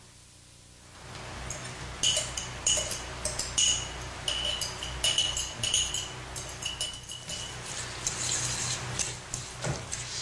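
A fork mixing ground meat, onion and egg in a bowl: soft stirring from about a second in, then irregular ringing clinks of the fork against the bowl, one or two a second, until near the end.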